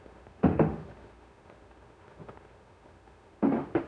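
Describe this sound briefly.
Knocks and thumps of a suitcase being handled: a loud single thump.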